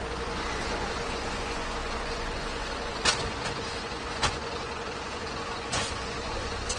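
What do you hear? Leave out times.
A parked emergency vehicle's engine idling with a steady hum, and several sharp metallic knocks and clanks as a wheeled stretcher is loaded into an ambulance.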